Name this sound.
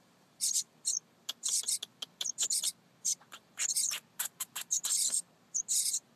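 baby birds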